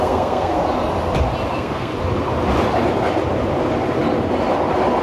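London Underground Victoria line 2009 Stock train running through a tunnel, heard from inside the carriage: a loud, steady rumble of wheels on rail with a few clicks.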